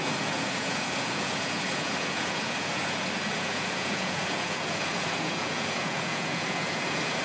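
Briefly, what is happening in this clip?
KiHa 48 diesel railcar running, its engine and running noise loud in the cabin.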